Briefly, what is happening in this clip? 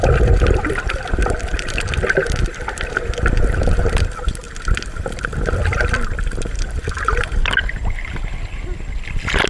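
Muffled water sloshing and gurgling around a camera held underwater.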